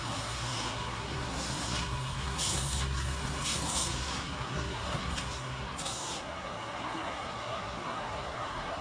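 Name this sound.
train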